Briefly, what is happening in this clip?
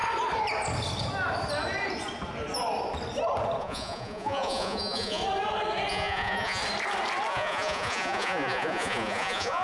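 Basketball game in a large gym: the ball bouncing on the hardwood floor, with players and spectators calling out, all echoing in the hall.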